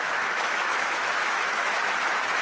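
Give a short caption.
Large concert-hall audience applauding steadily.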